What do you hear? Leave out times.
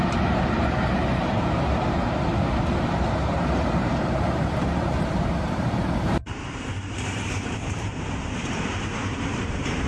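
Tornado wind: a loud, steady rushing noise with no distinct tones.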